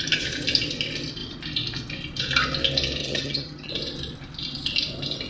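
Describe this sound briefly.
Chicken pieces frying in hot cooking oil, an uneven sizzle and crackle over a steady low hum.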